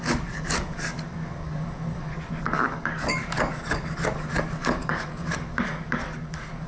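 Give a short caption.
Chef's knife chopping fresh parsley on a cutting board.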